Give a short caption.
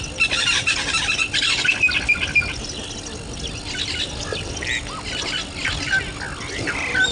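Wild birds chirping and calling in the bush.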